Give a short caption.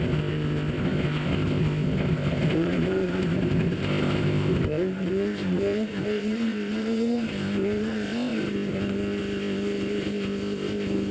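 Snowmobile engine racing on the throttle, its pitch climbing and dropping several times as the rider accelerates and backs off, with steady flat-out stretches between, over a constant hiss of wind and track.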